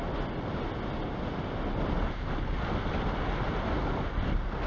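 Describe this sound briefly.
Airflow rushing over the microphone of a camera mounted on a hang glider in flight, a steady noisy rush that swells and eases a little.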